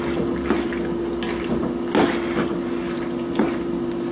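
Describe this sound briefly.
Red cooking spoon stirring pesto-coated penne in a glass bowl: wet stirring with about six sharp clicks of the spoon against the glass. A steady low hum runs underneath.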